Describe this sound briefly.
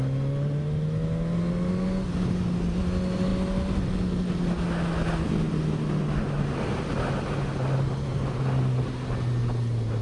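Suzuki GSX-S1000F's 999 cc inline-four engine heard from the rider's seat.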